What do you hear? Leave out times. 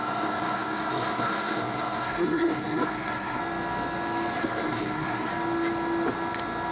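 Ultimaker Original 3D printer running a print: its stepper motors whine in several steady tones over a hiss.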